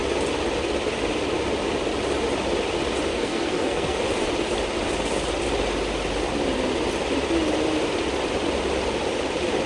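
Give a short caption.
Steady background noise, an even rumble and hiss with no speech, holding level throughout, with a couple of faint ticks.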